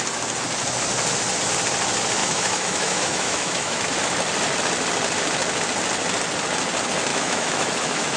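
Mixed bird feed of cracked corn and seed pouring in a steady stream from a metal spout into a hopper, a continuous rushing hiss like rain, with the feed mill's machinery running underneath.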